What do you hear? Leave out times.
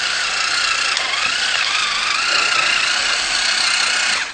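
Battery-powered electric pepper grinder's small motor running with a steady whine as it grinds black pepper, with a couple of sharp clicks.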